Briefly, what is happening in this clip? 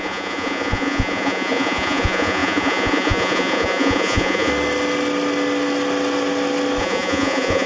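Small belt sander running steadily as a wooden disc with a cured epoxy inlay is held against the moving belt, sanding the epoxy flush with the wood.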